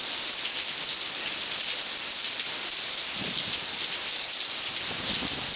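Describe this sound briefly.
Torrential rain from a supercell's downburst pouring onto cobblestone paving and puddles, a dense steady hiss.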